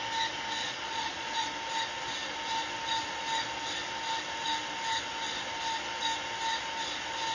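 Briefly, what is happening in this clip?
AVID CNC router spindle cutting a wooden blank turned on its rotary axis during a roughing pass: a steady high whine over the noise of the bit chipping wood.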